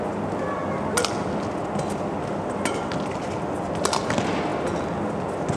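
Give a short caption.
Badminton rally.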